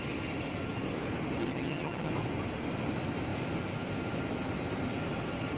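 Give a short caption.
A servo-driven six-colour rotogravure printing press running steadily, with BOPP plastic film travelling over its rollers. It makes an even mechanical noise.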